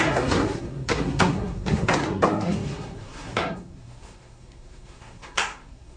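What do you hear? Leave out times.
Fiberglass shelf panels of a laundry cart being folded down and swung back up, knocking and clattering against the cart body.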